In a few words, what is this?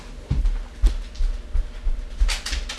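footsteps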